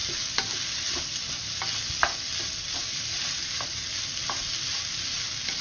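Fried rice sizzling in a nonstick frying pan as a wooden spatula stirs and tosses it, with light taps of the spatula against the pan about once a second, the sharpest one a little over one and a half seconds in.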